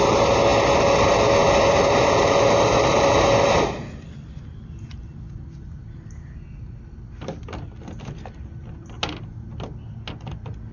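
Battery-powered bubble gun's fan motor whirring with a steady whine for about four seconds, then cutting off suddenly. A few light clicks follow near the end.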